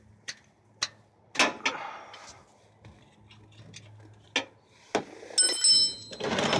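Metal clicks and knocks of a combination wrench loosening a bolt on the underside of a Chevy truck. About five and a half seconds in comes a sharp metallic clink that rings on, followed by a loud rush of noise.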